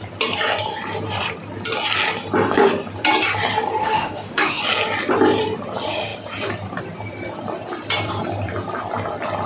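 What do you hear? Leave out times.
A metal spatula stirring and scraping in a pan of egg korma.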